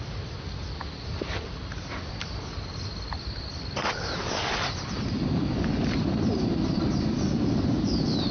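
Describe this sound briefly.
Outdoor forest ambience: a steady high insect drone.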